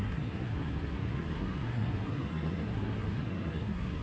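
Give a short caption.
Suzuki V-Strom 1000 V-twin motorcycle cruising at a steady speed on the open road, its engine and rushing wind noise running unchanged.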